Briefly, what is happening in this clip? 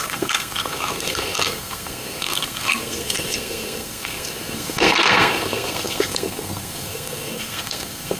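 Small clicks, taps and rubbing as a vape box mod and its rebuildable atomizer are handled and worked on over a table, with a few dull knocks on the tabletop.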